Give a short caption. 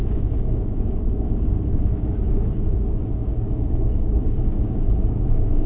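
Suzuki Every Wagon kei van's 660 cc three-cylinder engine and tyres running at steady driving speed: a continuous low rumble.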